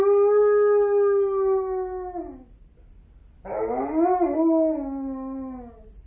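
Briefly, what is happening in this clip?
Alaskan Malamute howling for attention.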